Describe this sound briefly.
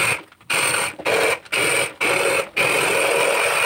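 Electric hand blender running in a bowl of pomegranate arils, pulping them to juice.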